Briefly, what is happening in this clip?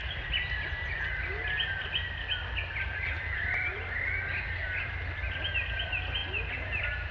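Many small birds chirping and twittering together in a dense, continuous chorus, over a steady low rumble.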